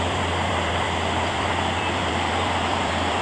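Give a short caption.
Artificial waterfall: water falling and splashing in a steady, unbroken rush.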